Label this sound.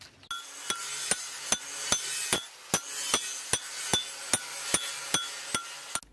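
hatchet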